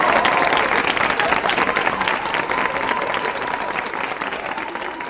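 Theatre audience applauding a choir, the dense clapping gradually fading away toward the end.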